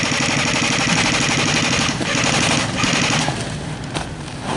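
Airsoft rifle firing on full automatic: a long burst of rapid shots lasting about two seconds, then two short bursts.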